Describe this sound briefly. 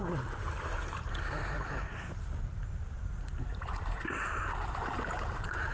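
Water sloshing and splashing as people wade through a shallow river pushing pole-mounted hand nets.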